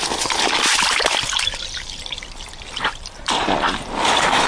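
Water splashing and sloshing in an ice-fishing hole as a largemouth bass is let back down into it, in several short bursts.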